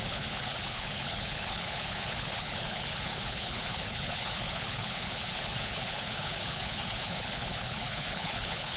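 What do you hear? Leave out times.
Steady rushing of white water pouring over a small rocky waterfall, unchanging throughout.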